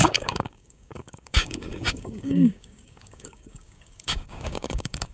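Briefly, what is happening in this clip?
Underwater sound of a scuba diver breathing.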